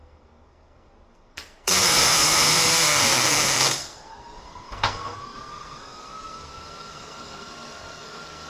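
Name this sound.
hiss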